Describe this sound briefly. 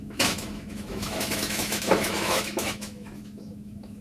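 Scattered knocks, bumps and rustling of objects being moved and handled while a basket is fetched.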